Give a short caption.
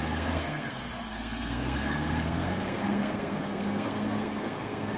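Caterpillar D6R XL bulldozer's diesel engine running steadily with a regular pulsing in its note.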